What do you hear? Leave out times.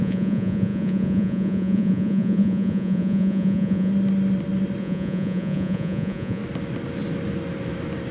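Boeing 787 cabin noise while taxiing: a steady engine rumble with a low hum.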